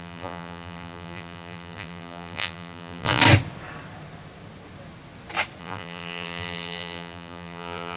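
Light clicks and taps of craft materials being handled on a table, with one louder double knock about three and a half seconds in and faint rustling near the end.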